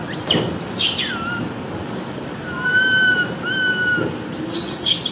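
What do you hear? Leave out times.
Infant macaque crying in distress: a string of high, thin whimpering calls, some held and wavering, others quick sharp squeals that shoot up and drop.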